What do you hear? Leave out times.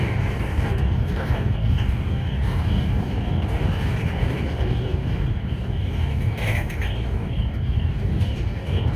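Rumble of freight cars' steel wheels rolling over the rails as tank cars and a coil car pass close by.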